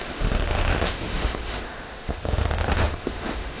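Playing cards bent and released off the thumb in a slow riffle, a rapid run of soft card-edge clicks, coming in a few short runs.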